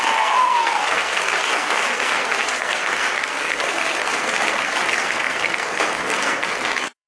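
Audience applauding steadily after a stage dance performance, then cut off abruptly about seven seconds in.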